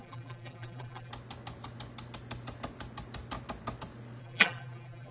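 Stencil brush dabbing paint through a stencil onto a painted board: a quick run of light taps, about eight a second, then one sharper knock about four and a half seconds in.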